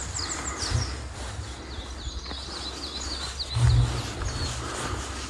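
Small birds calling in quick runs of short high notes over a steady low rumble, with a dull thump about half a second in and a louder thump about three and a half seconds in.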